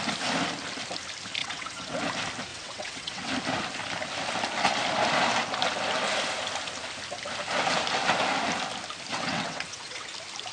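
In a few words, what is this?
fountain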